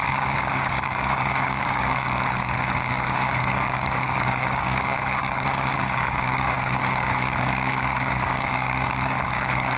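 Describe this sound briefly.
Race boat running at speed: a steady engine drone under a loud, even rush of water spray and air.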